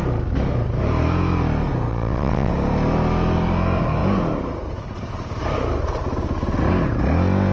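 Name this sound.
dirt bike engine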